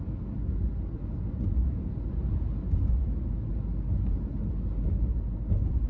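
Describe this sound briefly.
Steady low rumble of a car driving on a wet road, heard from inside the cabin: engine and tyre noise on the rain-soaked pavement. A few faint ticks come through at scattered moments.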